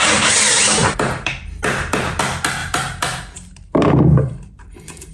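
Chisel cutting into a softwood post to make room for a cabinet door hinge: a couple of seconds of steady scraping, then a run of quick taps and scrapes as the wood is pared away, and one heavier knock about four seconds in.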